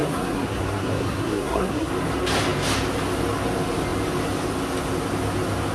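Steady low hum of indoor ventilation, with two brief crackles about two and a half and three seconds in.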